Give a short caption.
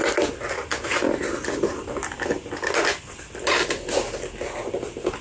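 Cardboard box with a clear plastic window being handled and turned in the hands.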